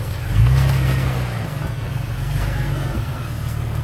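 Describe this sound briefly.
Jeep Cherokee XJ engine running at low crawling revs as the Jeep climbs over logs, rising in four short throttle surges.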